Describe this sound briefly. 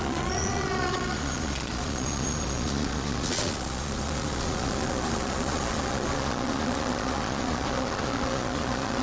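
Inside a Bombardier T1 subway car coming into and along a station: the car's steady low hum and running noise.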